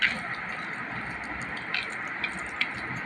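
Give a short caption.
Rice and curry being mixed by hand on a plastic plate: about six short, sharp clicks and crackles scattered over a steady background hiss.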